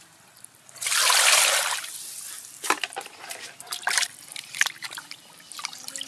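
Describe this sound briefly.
Water sloshing and dripping as a tilapia is washed in a steel basin.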